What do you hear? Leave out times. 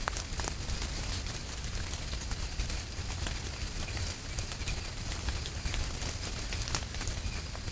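Nine-banded armadillo rooting and scratching in dry leaf litter.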